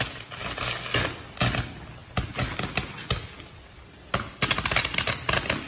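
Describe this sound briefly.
Downed power line arcing against a fallen tree: an irregular run of loud cracks and pops, several in quick bursts, over a steady sizzle.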